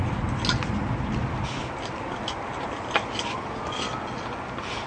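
Husky gnawing on a water buffalo horn: faint, scattered clicks and scrapes of teeth on horn, with one sharper click about three seconds in.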